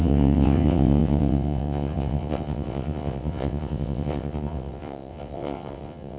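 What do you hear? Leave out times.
Dirt bike engine revving in short blips.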